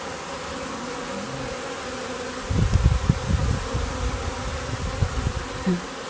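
A colony of honeybees buzzing steadily around a hive entrance and sugar-water feeder. About two and a half seconds in, uneven low rumbling buffets come in over the hum and are louder than it.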